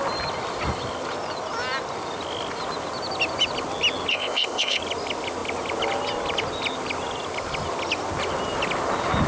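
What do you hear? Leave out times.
Flock of banded stilts calling: many short, high calls overlapping one another throughout.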